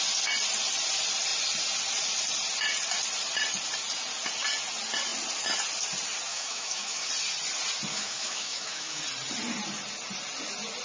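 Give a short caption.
Chopped onion, green chilli and ginger sizzling loudly as they hit hot oil in a pan. The sizzle starts suddenly and slowly eases, with a few sharp clicks of a steel spoon scraping and tapping as the rest is pushed in and stirred.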